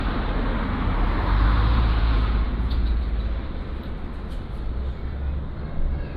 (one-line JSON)
{"title": "尖豐公路, Sanyi Township, Miaoli County - At the corner of the road", "date": "2017-02-16 11:45:00", "description": "At the corner of the road, Traffic sound, Helicopter flying through", "latitude": "24.42", "longitude": "120.77", "altitude": "263", "timezone": "GMT+1"}